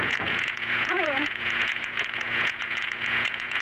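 Steady hiss and crackle of an old 1930s radio transcription recording, with a low hum under it. A single short voiced sound rises and falls about a second in.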